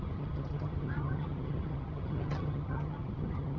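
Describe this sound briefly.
Running noise of a moving electric passenger train heard from inside the car: a steady rumble of wheels on rail, with a steady hum underneath.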